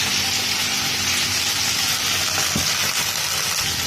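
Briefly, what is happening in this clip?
Chicken wings sizzling steadily as they fry in hot oil in a non-stick pan.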